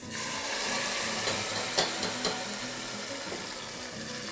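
Tomato purée poured into hot oil in a stainless steel pot, sizzling sharply as soon as it hits, from about a third of a second in, then easing slightly. Two light knocks come about halfway through.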